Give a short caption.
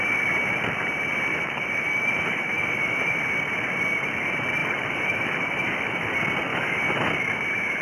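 Shortwave weather-fax (radiofax) signal from HSW64 Bangkok on 7395 kHz heard through a radio receiver: a steady high tone that wavers slightly, over a constant hiss of static.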